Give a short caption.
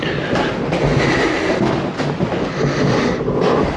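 Footsteps and rustling handling noise from someone walking on a hard floor.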